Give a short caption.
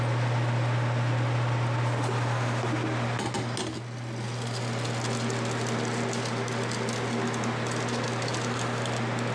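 Steady low hum with an even hiss, like a fan running.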